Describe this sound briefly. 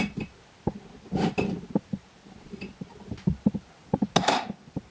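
Square steel tubes and a metal combination square being handled on a workbench: irregular knocks, clinks and short scrapes of metal set down and slid into place while the tubes are marked out.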